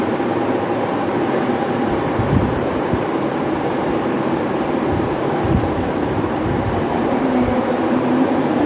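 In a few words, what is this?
room noise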